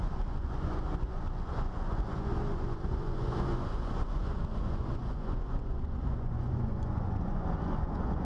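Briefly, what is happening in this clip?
C5 Corvette's V8 engine heard from inside the cabin under hard track driving, its note rising under acceleration and dropping off again several times.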